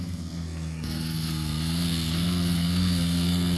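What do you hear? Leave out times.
Off-road 4x4 engine revving.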